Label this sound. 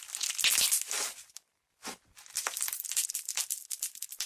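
slime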